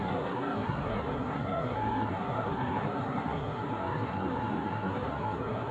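Light single-engine propeller plane's engine and propeller running steadily, heard from inside the cockpit as a loud, even drone.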